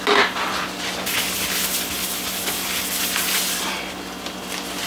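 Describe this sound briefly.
A few light knocks and clatters on a kitchen countertop.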